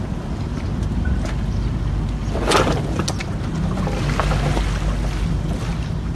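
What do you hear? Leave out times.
Steady low rumble with a few sharp knocks of workers handling a wooden boat's launching cradle and cable on a slipway.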